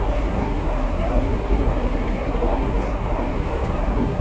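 Steady low rumble of a moving ferry heard from its open deck, with wind on the microphone and a faint steady hum over it.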